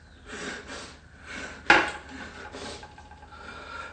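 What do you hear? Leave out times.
A few rasping scrapes.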